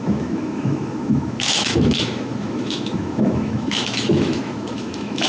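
Ragdoll kittens scuffling and batting a toy ball around a rug: three brief bursts of crackling rattle, about 1.5, 3.5 and 5.2 seconds in, between soft paw thumps.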